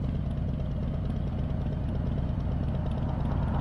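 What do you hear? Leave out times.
Harley-Davidson V-twin idling with a steady low rumble, a just-right, moderate sound.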